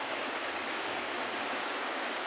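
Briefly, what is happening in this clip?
Steady rush of running water.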